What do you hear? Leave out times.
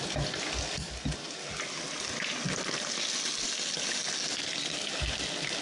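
Hot grease sizzling and crackling steadily in a frying pan, with occasional light knocks.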